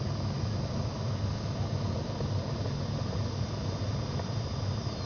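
Steady low hum of an electric pontoon boat's motor, with a faint thin steady whine above it. A faint short falling chirp comes about four and a half seconds in.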